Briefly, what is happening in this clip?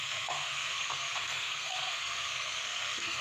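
Chicken and tinda pieces sizzling steadily in a steel pot after a splash of water.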